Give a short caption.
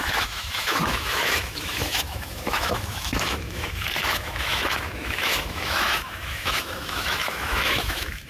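Footsteps of a hiker walking on a trail: a run of crunching steps at a steady walking pace.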